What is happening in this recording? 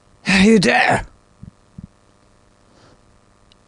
Soundscapes > Other
Whre you are- VOICE
For free. Thank you so much!
human, english, question, talk, heart, female, voice, vocal, woman, girl, speak